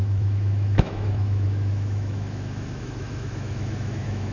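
Chevy S-10 pickup engine idling with a steady low hum, and about a second in a single sharp bang of the truck's door shutting.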